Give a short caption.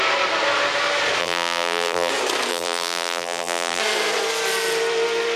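Group C sports-prototype race cars passing at racing speed, one after another.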